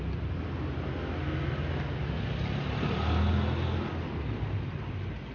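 Road traffic: a steady engine rumble from a motor vehicle that passes close by, loudest about three and a half seconds in.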